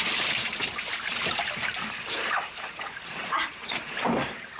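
Water sloshing and splashing in a barrel as a person is scrubbed in it, with a few sharper splashes in the second half.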